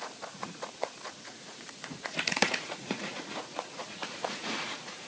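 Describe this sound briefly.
Young rabbit chewing food pellets: faint, quick, irregular crunching clicks.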